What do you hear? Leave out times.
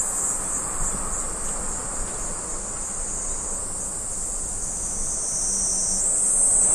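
Insects chirring in a steady high-pitched drone.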